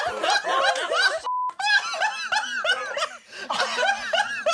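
A group of people laughing loudly together, several voices overlapping. About a second and a half in the laughter cuts out for a short steady censor bleep, then resumes.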